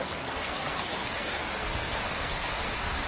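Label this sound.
rain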